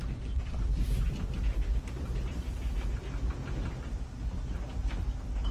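Deep steady rumble with faint rattling: a house shaking in an earthquake.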